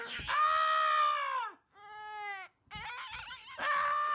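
Toddler wailing in a tantrum: a long drawn-out cry, a shorter one, then another long cry near the end, each dropping in pitch as it trails off.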